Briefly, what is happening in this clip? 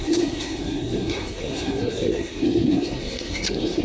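A flock of pouter pigeons cooing continuously in low, overlapping warbles.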